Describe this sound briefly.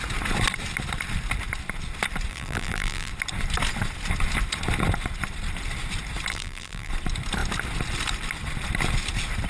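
Downhill mountain bike riding fast over a rough dirt trail: wind rumbling on the microphone, tyre noise, and frequent sharp rattles and knocks from the bike over bumps.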